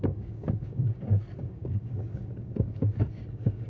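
Irregular light knocks and clicks of hands and the camera being handled around the car's interior trim, over a steady low hum.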